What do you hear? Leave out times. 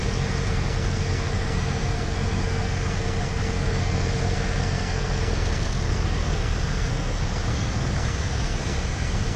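Engine and propeller of a single-engine light aircraft droning steadily, heard inside the cockpit on final approach to landing.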